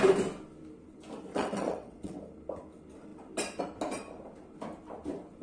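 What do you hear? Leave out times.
Kitchen utensils clinking and knocking against dishes and cookware: irregular sharp strikes with short metallic ringing, several in quick runs.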